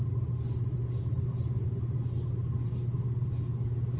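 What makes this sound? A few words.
razor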